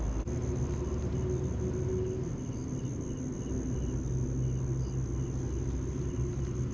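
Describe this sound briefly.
Night insects, crickets, trill steadily in a high continuous pulsing tone.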